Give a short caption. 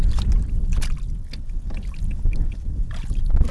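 Hands splashing and sloshing in shallow muddy water in short, irregular bursts, over a heavy rumble of wind on the microphone.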